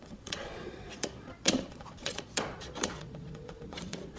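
Steel feeler gauge clicking and scraping against the clutch plates and snap ring of a 4L60E input drum during a clutch pack clearance check. It makes a handful of light metallic clicks, the sharpest a little under two seconds in.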